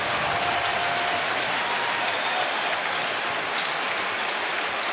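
Large ice hockey arena crowd applauding and cheering, a steady dense wash of clapping noise.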